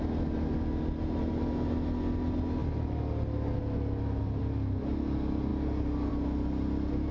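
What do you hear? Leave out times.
ATV engine running at trail speed, heard from the rider's helmet, its note stepping up and down a few times as the throttle changes.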